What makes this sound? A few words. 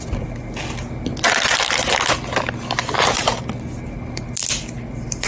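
foil packet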